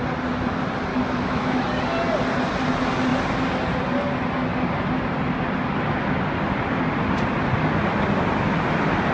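Car traffic in a road tunnel: the hum of engine and tyres, growing gradually louder as a car approaches along the lane.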